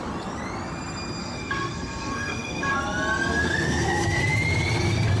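Metro Green Line light-rail train pulling into the platform: a brief steady tone, then an electric whine gliding upward, with a low rumble building from about four seconds in as the cars come alongside.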